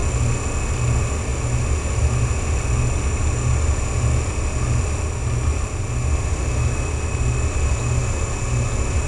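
Electric motor of a rotating display turntable running steadily: a constant hum with a low throb pulsing about twice a second and a faint high whine.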